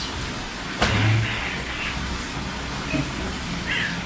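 Bundles of yardlong beans rustling as they are gathered up and lifted from the floor, with one sudden thump about a second in over a steady low hum.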